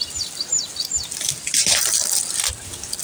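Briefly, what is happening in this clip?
Wild violets being picked by hand from the forest floor: several short crackly bursts of rustling and tearing leaves and stems. Faint bird chirps can be heard in between.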